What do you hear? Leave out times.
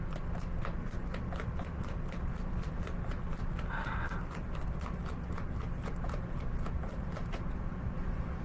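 Tarot deck being shuffled by hand: a fast, dense run of card clicks, with two short lulls.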